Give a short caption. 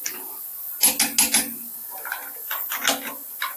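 Torque wrench on the Ford 302's cylinder head bolts.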